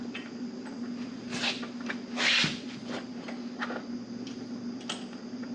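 Small handling noises of hands threading an engine-guard bracket bolt into a threaded hole on a motorcycle engine: a few scattered clicks and short rustles, the loudest a brief rustle about two and a half seconds in, over a steady background hum.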